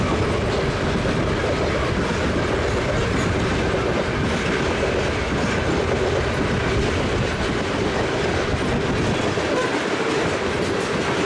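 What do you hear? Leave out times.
A long CN freight train's cars rolling past, with a steady rumble of steel wheels on rail and clickety-clack over the rail joints.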